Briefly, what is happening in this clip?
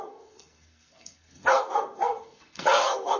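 A fearful dog on a leash barking.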